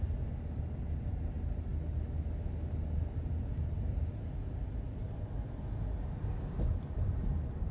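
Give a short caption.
Steady low rumble of a car or pickup driving at road speed, tyre and engine noise heard from inside the cabin.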